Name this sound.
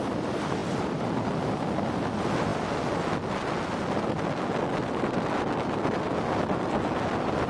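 water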